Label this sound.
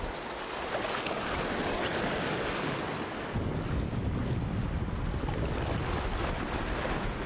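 sea waves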